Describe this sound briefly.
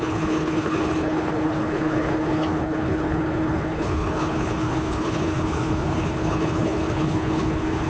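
Impinger conveyor pizza oven's blower fans running with a loud, steady hum.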